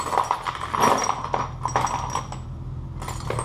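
Loose steel bolts, nuts and sockets clattering and clinking as hands rummage through a pile of hardware, a dense run of small metallic clicks that stops, then a short burst again near the end. A low steady hum runs underneath.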